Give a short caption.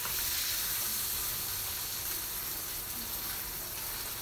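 Food frying in oil in a pan.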